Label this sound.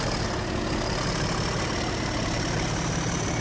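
diesel locomotive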